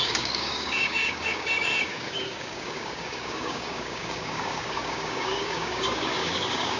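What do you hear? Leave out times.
Road traffic: heavy truck and motorcycle engines running as they pass.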